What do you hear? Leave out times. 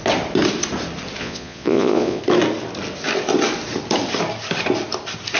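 Gloved hand packing wet cement mix into a plastic bucket mould: irregular soft pats and scrapes against the plastic.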